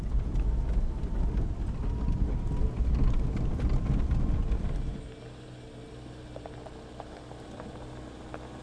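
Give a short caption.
Subaru Forester's flat-four engine and tyres on a gravel track.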